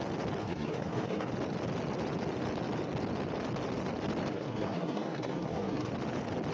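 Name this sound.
wind noise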